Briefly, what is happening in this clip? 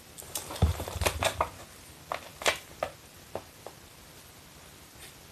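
A young cat wrestling a stuffed fabric shark toy on a floor mat: spells of scuffling, rustling and scratching from its paws and claws.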